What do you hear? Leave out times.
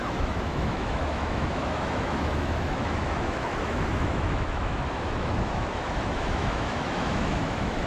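Waves washing onto a beach in a steady rush, with wind noise on the microphone.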